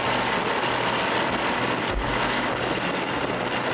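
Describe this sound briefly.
Honda Super Cub 110's small single-cylinder four-stroke engine running steadily at cruising speed, mixed with wind and road noise.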